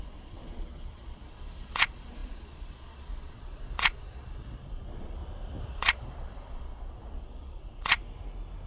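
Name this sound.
camera shutter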